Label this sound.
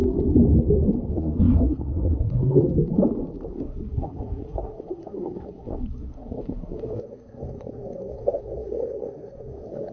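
underwater water noise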